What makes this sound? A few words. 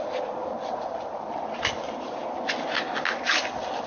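playing cards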